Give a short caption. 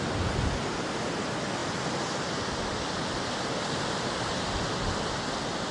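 Steady wash of ocean surf, an even rushing noise with no distinct breaks.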